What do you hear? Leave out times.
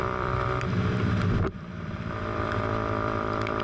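Motorcycle engine running under way, its pitch falling and rising with throttle and gear changes.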